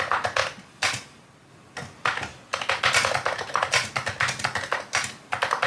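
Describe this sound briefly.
Typing on a Texas Instruments TI-99/4A computer keyboard. A few separate key presses come first.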